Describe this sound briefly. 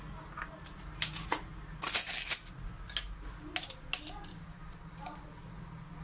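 Scattered sharp clicks and light clatters of kitchen items being handled around a plastic mixing bowl, irregular and a dozen or so in all.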